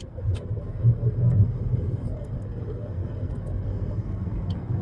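Car cabin noise while driving: a steady low rumble of engine and tyres heard from inside the car.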